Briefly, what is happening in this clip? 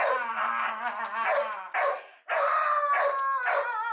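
A large dog barking in long, pitched calls that rise and fall, in three or four runs broken by short pauses, directed at a man who is play-fighting with its owner.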